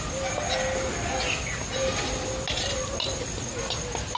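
Metal spoon clinking sharply against a steel bowl a few times in the second half, over a faint steady insect drone and a bird calling softly.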